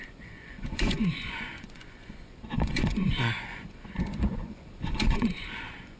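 A dirt bike engine revving in three short blips, each falling back in pitch, with clattering and rattling.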